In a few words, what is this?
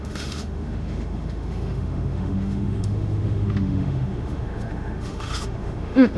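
car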